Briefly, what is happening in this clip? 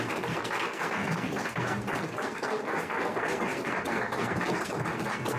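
Audience applauding.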